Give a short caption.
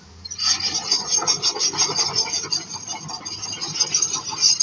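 Komatsu D155A crawler bulldozer working, its steel tracks clattering, clinking and squealing over a steady diesel engine hum.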